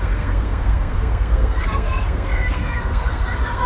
kids are playing behind the bushes, a squeaking tree, young birds in a nest. the sources of these sounds are invisible to me.
(SD702, DPA4060)